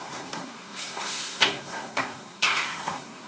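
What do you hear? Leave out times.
Tiger prawns sizzling steadily in chili sauce in a wok over a gas burner.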